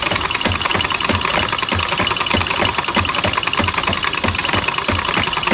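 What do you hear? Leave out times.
Wooden spinning wheel running while plying yarn, a steady rhythm of soft knocks and light clicks from the turning wheel and flyer.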